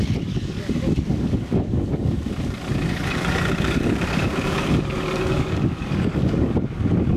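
Wind buffeting the microphone, with a Mazda 3 hatchback driving slowly past. Its tyre and engine noise swells from about two and a half seconds in and fades after five.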